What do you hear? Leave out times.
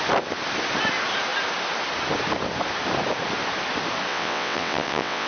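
Heavy surf on a stormy sea: waves breaking and rushing ashore in a steady, loud wash of noise. Gusts of wind buffet the microphone now and then, mostly in the first part.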